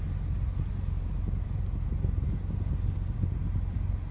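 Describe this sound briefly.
Low, steady rumble of a car's engine and drivetrain heard from inside the cabin as the car rolls slowly forward.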